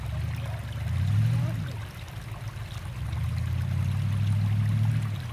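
A distant off-road vehicle's engine revving in long swells as it crawls up a steep rock ledge, loudest about one and a half seconds in and again in the second half. Shallow creek water runs over the rock under it.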